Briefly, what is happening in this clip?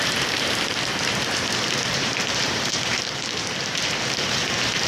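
Heavy rain pouring steadily onto a wet tiled terrace floor.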